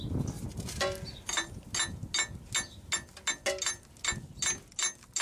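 Hammer blows on the steel steering cylinder of a KhTZ T-150K tractor, knocking its cover loose so the cylinder can be taken apart. From about half a second in there are around fifteen sharp, ringing metallic strikes, roughly three a second.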